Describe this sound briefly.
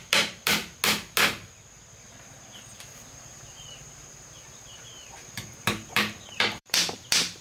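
Hammer striking nails into the wooden slats of a cupboard frame.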